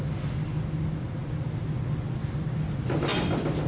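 Steady low room hum; about three seconds in, a short scraping clatter of a long wooden straightedge being moved off a whiteboard.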